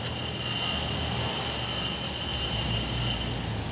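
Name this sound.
bus engine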